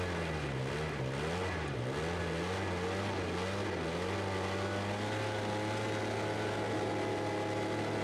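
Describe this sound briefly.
Polaris RZR side-by-side's engine revving up and down under load as it climbs a steep rock-and-dirt slope.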